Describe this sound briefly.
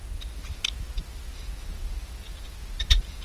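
Irregular, quick clicks and metallic clinks of a ratchet and socket wrench undoing connecting-rod nuts and main bearing bolts on a diesel engine block, in sped-up footage.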